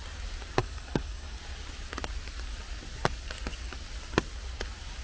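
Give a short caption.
Light rain in a forest: irregular single drops dripping and tapping, over a soft steady hiss and a low steady rumble.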